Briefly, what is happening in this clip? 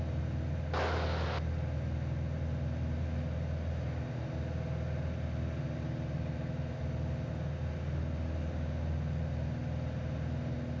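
Cessna 182's piston engine and propeller droning steadily at climb power after takeoff, heard in the cabin.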